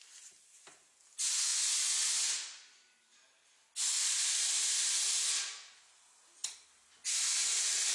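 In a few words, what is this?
hiss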